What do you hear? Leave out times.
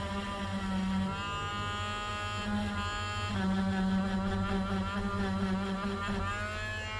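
Cordless drill motor running, its pitch rising and falling several times as the speed changes.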